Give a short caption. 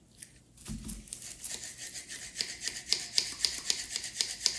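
Stiff new lineman's pliers worked rapidly open and closed, a fast gritty clicking rasp from the pivot packed with valve grinding compound and WD-40, as it is lapped loose.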